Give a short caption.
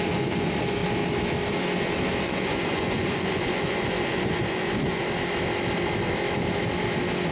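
Small adventure motorcycle engine running at a steady cruise, with wind rushing over the action-camera microphone.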